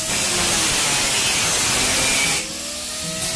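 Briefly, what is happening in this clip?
Angle grinder with a thin cut-off disc cutting a circle out of stainless steel sheet, giving a loud hissing grind.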